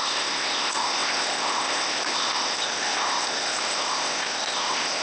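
Steady high-pitched insect chorus in the forest, with scattered small clicks and taps, the sharpest about half a second in.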